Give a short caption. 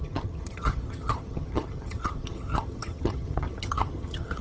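Frozen red-coated sweet balls being bitten and chewed close to the microphone: a continuous run of sharp crunches and cracks of the hard frozen coating, with chewing in between, over a steady low hum.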